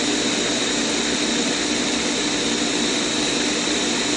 Sound effects > Objects / House appliances
MACHAppl-Samsung Galaxy Smartphone, CU Blender, On, Blend at Medium Speed, Off Nicholas Judy TDC
A blender turning on, blending at medium speed and turning off.
turn-on, blender, medium-speed, turn-off, blend, Phone-recording